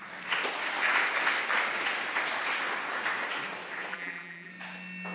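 Audience applauding, which builds quickly and then fades away over the last couple of seconds. A steady hum is left near the end.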